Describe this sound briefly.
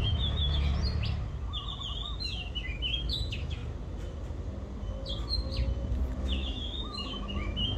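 Small birds chirping.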